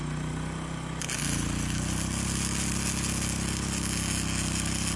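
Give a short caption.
Flux-core wire-feed arc welding.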